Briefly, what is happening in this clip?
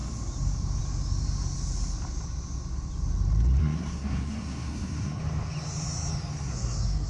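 Pickup truck driving slowly, heard from inside the cab: a steady low engine and road rumble.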